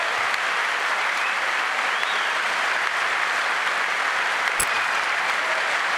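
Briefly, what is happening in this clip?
A large audience applauding steadily.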